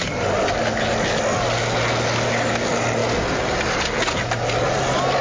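Skateboard wheels rolling on a hard court surface, a steady rough rumble, with a few sharp board clacks, one near the start as a skater comes off a metal flat bar.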